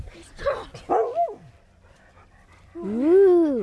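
Dog barking a few short times, then a long call that rises and falls in pitch near the end.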